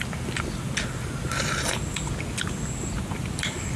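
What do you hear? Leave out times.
A man eating fish head soup from a wooden spoon, close to the microphone: wet chewing with many small mouth clicks and lip smacks, and short slurps now and then.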